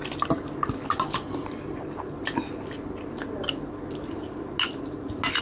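Close-up chewing and swallowing of a mouthful of rice and sinigang, soft and wet, with scattered small mouth clicks. Two sharper clicks stand out near the end.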